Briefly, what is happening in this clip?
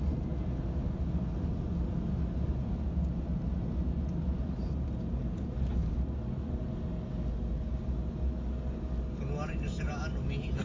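Steady low rumble of a car cruising on a highway, heard from inside the cabin.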